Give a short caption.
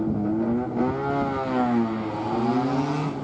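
A small classic Fiat 500-style race car's engine revving hard, its pitch climbing and dropping again and again through gear changes and lifts.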